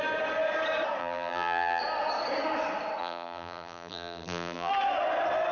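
Live sound of an indoor basketball game in a gym: players' shouts and calls echo round the hall, with the ball bouncing on the wooden court and a few sharp knocks near the end.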